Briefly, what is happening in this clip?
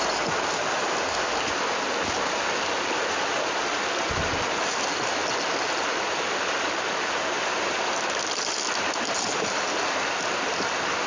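Steady rush of a shallow stream running over stones, with scattered sharp clicks and knocks of coffee gear being handled, including a jar lid being worked off.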